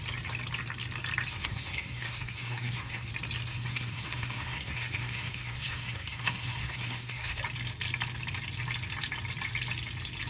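Breaded fish frying in hot oil in a small saucepan: a steady sizzle full of fine crackles, over a steady low hum.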